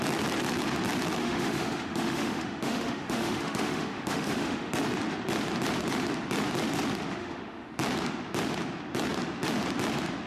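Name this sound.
fireworks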